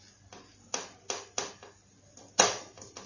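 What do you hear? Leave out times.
Wet fingers patting and pressing thalipeeth dough flat on a tava griddle, each pat a short soft slap.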